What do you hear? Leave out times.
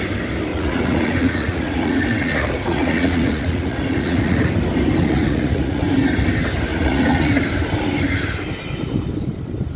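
Passenger coaches, including couchette cars, of a locomotive-hauled train rolling past close by, their wheels running steadily on the rails.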